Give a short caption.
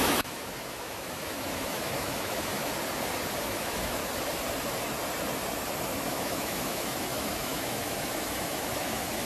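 Mountain stream and small waterfall spilling over granite rocks: a steady, loud rush of water.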